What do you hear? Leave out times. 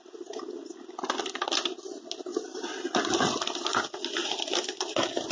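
Clear plastic zippered packaging bag crinkling and rustling as a fleece baby blanket is handled and pulled out of it.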